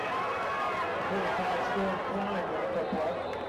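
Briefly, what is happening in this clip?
Football stadium crowd.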